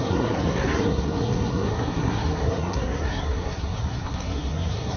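E-flite Carbon Cub SS electric RC plane's motor and 15x7 wooden propeller humming faintly at low throttle on the landing approach, the tone sinking slightly and fading after about three seconds, over a steady low rumble. Faint bird chirps.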